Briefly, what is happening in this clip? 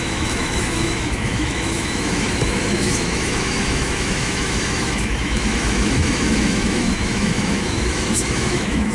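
Soft handling and eating sounds of a layered gummy hamburger jelly candy being picked up, held at the mouth and pulled apart, with a few sharp clicks over a steady low rumble.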